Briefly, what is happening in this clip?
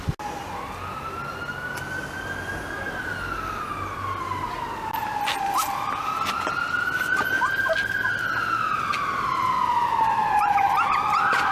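An emergency-vehicle siren wailing.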